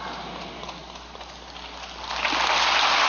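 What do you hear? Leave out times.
Large congregation applauding.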